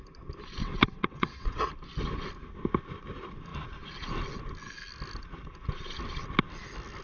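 Spinning reel being cranked by hand to retrieve line: a steady mechanical whir from the reel, with a few sharp clicks and knocks scattered through it.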